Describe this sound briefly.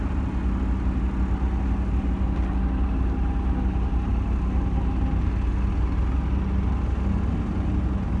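Heavy vehicle engine idling steadily: a low, even hum with a constant pitch, growing slightly louder over the stretch.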